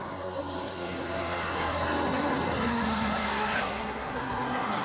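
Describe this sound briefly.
Class 56 diesel locomotive's Ruston-Paxman 16-cylinder engine droning as it approaches hauling a freight train.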